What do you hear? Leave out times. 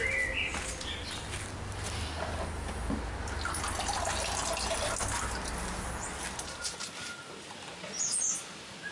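Water from a garden hose running into a plastic tub.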